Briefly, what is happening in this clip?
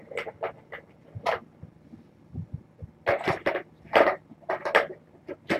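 Kittens playing with toys: short bursts of rustling and light clicking.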